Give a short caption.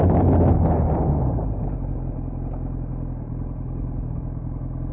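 Kawasaki ZX-10 sportbike's inline-four engine and wind rush on the helmet microphone. The bike runs at speed.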